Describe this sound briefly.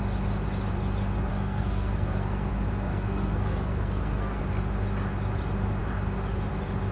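A steady low engine drone, with many short high bird chirps over it.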